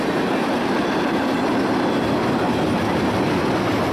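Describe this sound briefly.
Freight train cars (covered hoppers, tank cars and boxcars) rolling past close by: a steady, loud noise of steel wheels running on the rails.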